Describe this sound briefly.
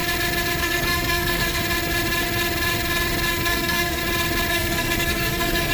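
Micro quadcopter's motors and propellers whining steadily, picked up by its own onboard camera.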